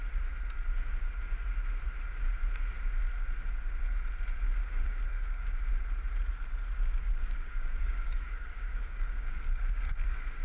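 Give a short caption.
Land yacht rolling fast over beach sand.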